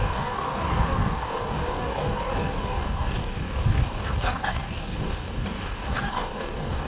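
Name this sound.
bicycle riding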